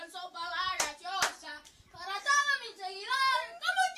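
A high-pitched, child-like voice vocalising without clear words in wavering, gliding tones. Two sharp smacks come about a second in, half a second apart.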